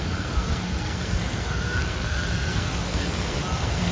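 Wind on the microphone outdoors: a steady low rumble, with a single knock right at the start and faint thin high tones drifting in the background.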